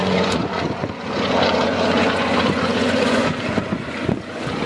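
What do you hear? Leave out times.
Antonov An-2 biplane's nine-cylinder radial engine and propeller droning steadily as it flies past.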